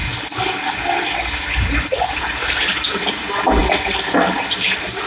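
Water from a tap running into a stainless steel sink, splashing as a hand is rinsed under the stream. The water is loudest at the very start and settles within about half a second.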